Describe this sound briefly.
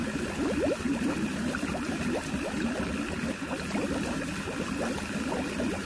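Water pouring steadily from a small pipe into a filling concrete tank, a continuous splashing and gurgling. A steady hum from the toy's small electric water pump runs underneath.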